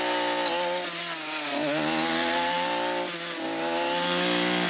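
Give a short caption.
Gas string trimmer fitted with a saw blade cutting through privet and wisteria stems.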